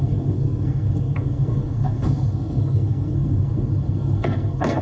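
Frying pan and wooden spatula knocking lightly as cooked chicken is pushed off the pan onto a plate, with two sharper knocks of pan or utensil near the end, over a steady low hum.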